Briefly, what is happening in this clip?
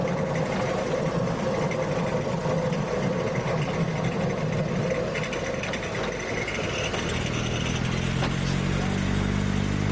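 Loud, steady cabin noise from a Britten-Norman BN-2 Islander's twin engines and propellers, heard from inside as the plane rolls along the runway.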